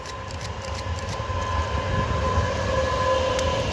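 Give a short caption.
Electric-hauled Intercity 2 double-deck passenger train passing on overhead-wire main line track.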